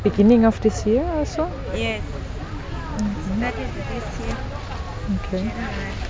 Street Market, Choma, Zambia - Talking to Chitenge traders...
...continuing my stroll among the Chitenge traders... chatting...
13 August 2018, 10:45